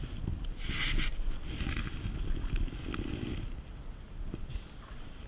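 A crappie being put into a wire fish basket hanging in the water beside a small boat: a short loud rush of noise about half a second in, then a few light knocks, over a low wind rumble.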